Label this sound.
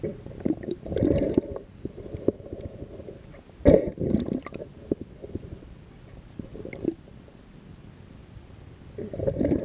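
underwater water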